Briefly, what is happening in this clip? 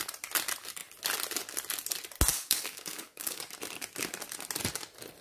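Thin clear plastic bag crinkling as hands pull it open and rustle small plastic toy pieces out of it, with sharp crackles throughout.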